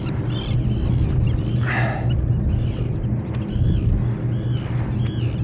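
Birds calling over the water: many short, arched high calls repeated about twice a second over a steady low hum, with a brief rush of noise about one and a half seconds in.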